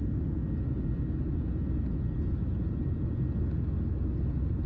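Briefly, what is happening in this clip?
Steady low rumble inside the cabin of a Boeing 737 as it moves: engine noise and the aircraft's own rumble, with a faint steady hum.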